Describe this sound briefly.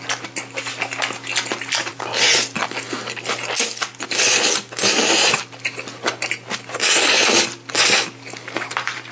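Close-miked eating: chewing and wet mouth clicks, with three long, loud slurps of japchae glass noodles spread through.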